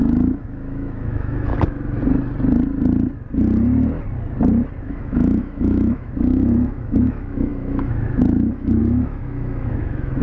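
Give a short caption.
Dual-sport motorcycle engine running at low trail speed.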